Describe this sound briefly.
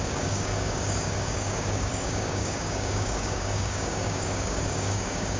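Night insects calling.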